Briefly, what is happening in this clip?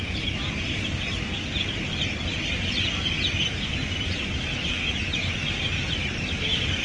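Steady outdoor background din: a continuous high-pitched texture over a low hum, unchanging throughout, with no distinct calls or knocks.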